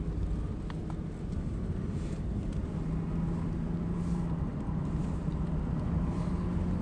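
Car engine and road noise heard from inside the cabin while driving: a steady low rumble with an engine hum.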